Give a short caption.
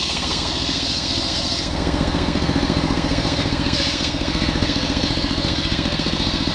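Large sawmill circular saw blade ripping lengthwise through a coconut palm log, with the drive engine running steadily underneath.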